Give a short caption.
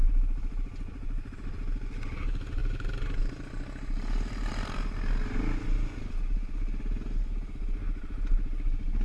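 Suzuki LT-Z400 sport quad's single-cylinder four-stroke engine running while riding, the throttle opened and closed in several surges that rise and fall in pitch.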